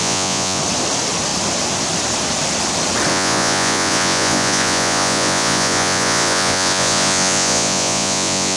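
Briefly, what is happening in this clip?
A fast stream in spate rushing and splashing over rocks.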